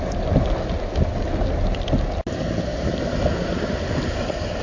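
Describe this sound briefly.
Heavy rain falling.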